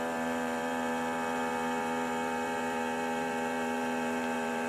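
Chef's Elite vacuum marinator's pump running with a steady hum, drawing the air out of the marinating canister.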